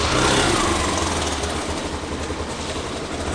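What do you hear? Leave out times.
Motorcycle engine running as the bike pulls away slowly.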